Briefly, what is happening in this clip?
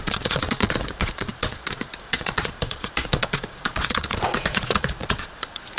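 Typing on a computer keyboard: a quick, uneven run of key clicks with a few short pauses.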